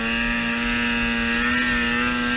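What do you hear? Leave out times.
Snowmobile engine running at high, steady revs as the sled climbs through deep powder.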